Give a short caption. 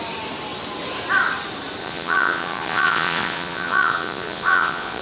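An animal calling.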